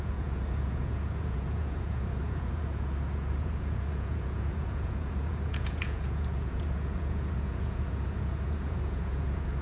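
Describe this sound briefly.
Steady low hum with an even hiss over it, a constant background drone, with a few faint light clicks about a quarter and half way through.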